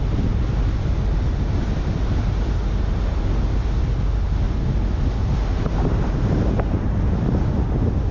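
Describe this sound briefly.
Steady wind noise buffeting the microphone of a car driving at speed, mixed with the low rumble of tyres on the road.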